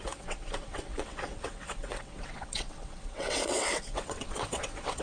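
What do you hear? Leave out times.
Rice noodles being slurped up from broth, close to the microphone: five slurps.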